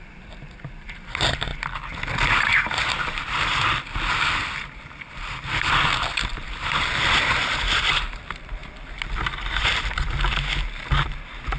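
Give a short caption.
Water sloshing and bubbling around a diver's camera.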